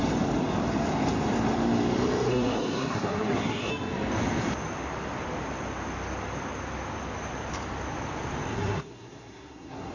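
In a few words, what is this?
street traffic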